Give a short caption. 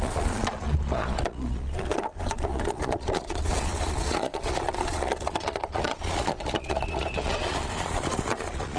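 Dry wood crackling and snapping: many sharp cracks in quick succession over a steady low hum.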